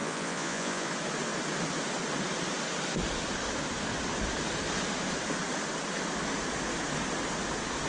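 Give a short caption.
Rushing whitewater of a shallow, rocky river rapid, a steady roar of running water heard from a kayak in the current.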